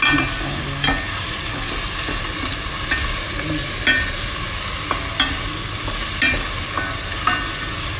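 Diced vegetables sizzling in olive oil in a pan with a steady frying hiss, stirred with a wooden spoon that knocks against the pan about six times, each knock with a short ring.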